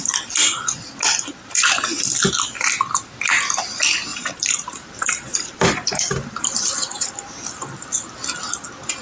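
Close-up chewing of a bread sandwich: an irregular run of short, sharp mouth clicks and wet smacks, with one louder smack about five and a half seconds in.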